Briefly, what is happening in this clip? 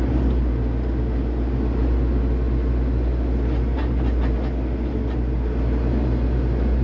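Excavator's diesel engine running steadily under hydraulic work as the bucket moves dirt, heard close from the operator's seat, with a few short knocks along the way.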